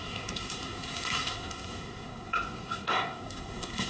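A spatula clinking and scraping against a frying pan, with a few sharp knocks of pan and utensil. One knock about two and a half seconds in rings briefly, and the loudest comes just after it.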